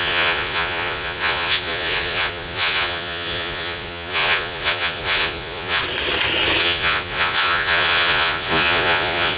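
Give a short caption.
Toy articulated dump truck rolled and pushed by hand on a hard floor: wheels rolling and scraping, with scattered small clicks and knocks from its parts.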